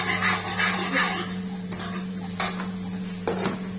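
A metal spoon stirring and scraping masala frying in a kadai, with a few sharp clinks against the pan near the end. A steady electrical hum runs underneath.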